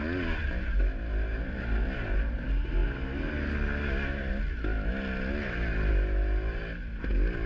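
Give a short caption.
Dirt bike engine revving up and down over and over with the throttle, over a heavy low wind rumble on the microphone and occasional knocks.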